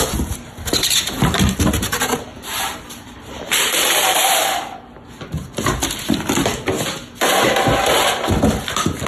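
Cardboard rustling and sheet-metal grill parts clattering and scraping as a new grill is unpacked from its box, with knocks in the first couple of seconds and longer rustling, scraping stretches about four seconds in and again near the end.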